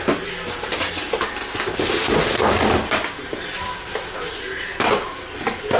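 Cardboard boxes being handled and set down: light knocks and a louder rustling, scraping stretch about two and a half seconds in, then two more knocks near the end.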